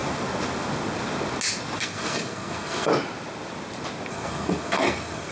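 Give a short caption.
Scattered clicks, snips and rustling as packing material and zip ties are cut and pulled off a new mountain bike in its cardboard shipping box.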